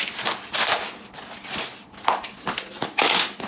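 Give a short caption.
Plastic cable ties snipped one after another with a small handheld cutter, irregular sharp clicks, amid rustling and crinkling of foam and paper packaging being pulled off a bicycle frame.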